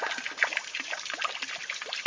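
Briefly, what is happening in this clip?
Water trickling and splashing into a small fish pond, with puppies' short high whimpers now and then.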